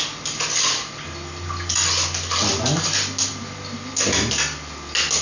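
Teaspoon stirring lemon juice and sugar in a small glass, clinking and scraping irregularly against the glass as the sugar dissolves. A low steady hum comes in about a second in.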